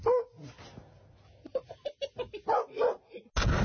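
A dog gives a short yip, then a quick run of short barks and yips. Near the end a much louder noise cuts in.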